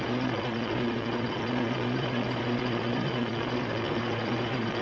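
Metal lathe running under power feed with a trepanning tool plunging into a spinning mild steel plate: a steady cutting noise over the even hum of the lathe's drive.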